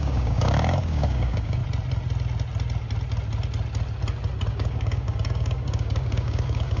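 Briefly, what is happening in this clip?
1960 BSA A10 650 air-cooled parallel-twin engine idling steadily.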